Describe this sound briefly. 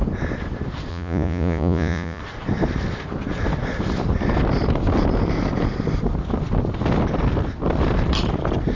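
Wind buffeting an outdoor camera microphone in gusts, with indistinct voices under it.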